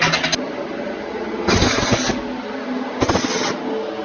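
Stick-welding arc crackling and hissing in three short bursts as tack welds are struck on a steel tube.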